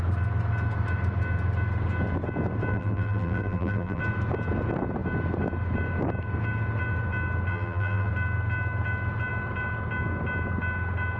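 Freight train receding after its rear GE Evolution-series distributed-power locomotive has passed, with a steady low engine rumble and a few wheel clicks at the very start. Over it a grade-crossing bell rings, first as a steady tone and then in even pulses from about halfway through, stopping at the very end.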